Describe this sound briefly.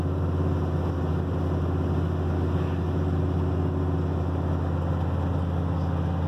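Older Chevrolet pickup truck cruising, its engine and exhaust droning steadily inside the cab.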